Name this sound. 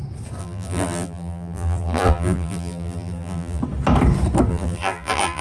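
ratchet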